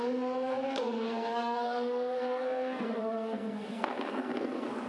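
BMW M4 DTM race car's V8 engine accelerating hard. Its pitch climbs and drops back at two upshifts about a half and two and a half seconds in, with a sharp crack about three and a half seconds in.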